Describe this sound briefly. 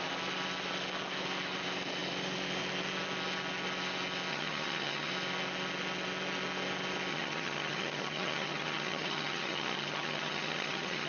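DJI S800 octocopter's motors and propellers whirring steadily, recorded from the camera it carries: a loud, even whine with a high tone over a rushing hiss.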